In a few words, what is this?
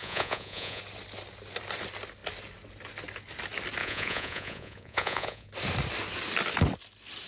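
plastic wrap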